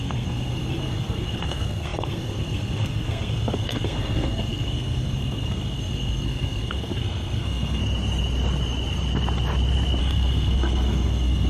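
Steady high-pitched chorus of night insects such as crickets, with footsteps on grass and camera handling underneath, and a sharp click about three and a half seconds in.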